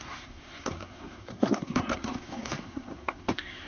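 Small scratches and sharp light clicks of fly-tying tools being handled at the vise, a Velcro dubbing brush among them, mostly between about one and three and a half seconds in.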